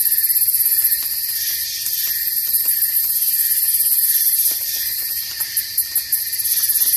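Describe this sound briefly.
Night insect chorus of crickets.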